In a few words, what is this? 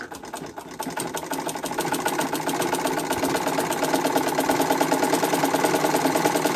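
sewing machine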